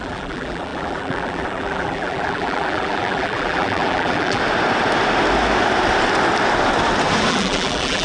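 Mercedes-Benz S-Class coming closer at about 20 mph, the rushing noise of its tyres on asphalt growing steadily louder, then easing off near the end as the car brakes itself to a stop.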